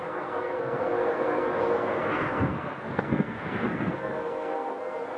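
Nathan K5HL five-chime air horn on an approaching CN freight locomotive, sounding a long held chord from a distance, fading a little past the middle.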